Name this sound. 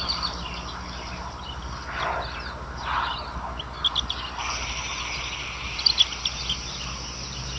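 bird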